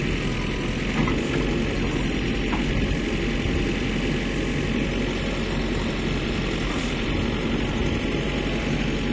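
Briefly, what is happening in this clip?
Diesel engine of a Mahindra EarthMaster SX backhoe loader running steadily as it works a trench.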